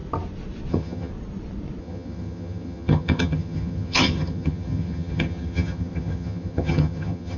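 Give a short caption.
Scattered light clicks and taps of a screwdriver and fingers on the plastic chassis and small metal parts of a tape machine being taken apart.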